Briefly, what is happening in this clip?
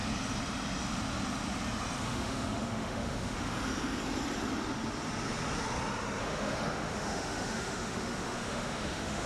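Boeing 777F freighter's twin General Electric GE90 turbofans running at taxi power as the jet rolls slowly past close by: a steady jet whine over a broad rumble.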